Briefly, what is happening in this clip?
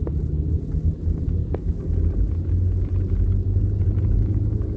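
Steady low rumble of a moving road vehicle, heard from on board, with wind buffeting the microphone.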